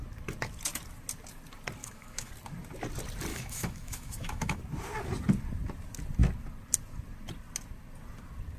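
Steady low rumble of a fishing boat at sea, with scattered small clicks and knocks throughout, the loudest about six seconds in.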